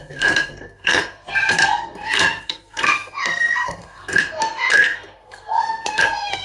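Metal teaspoon stirring jelly mix in a glass bowl, clinking again and again against the glass. Near the end a voice makes a long, drawn-out sound that slowly falls in pitch.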